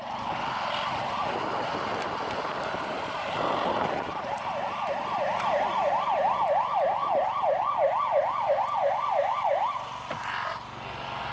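Emergency-vehicle siren on its fast yelp setting, wailing up and down about three times a second. It comes in about three and a half seconds in and cuts off about nine and a half seconds in.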